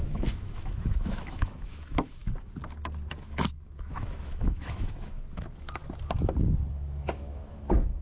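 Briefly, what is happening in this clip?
Bags being loaded into the back of a car: a run of knocks, bumps and rattles over a low rumble.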